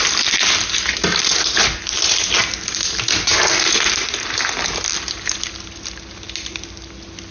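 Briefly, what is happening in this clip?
Clear slime packed with foam beads being squeezed and pressed by hand, crackling and popping in irregular bursts.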